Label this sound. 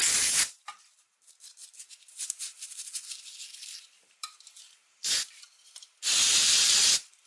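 spray can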